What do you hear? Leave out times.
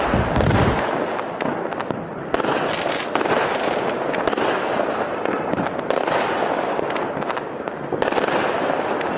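Fireworks display: aerial shells bursting in a dense, continuous run of closely spaced bangs.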